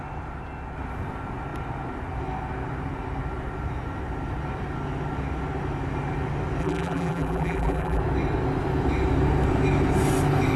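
An EMD F40PH diesel locomotive, with its 16-cylinder two-stroke 645 engine, drones steadily at the head of a passenger train, growing louder as it approaches.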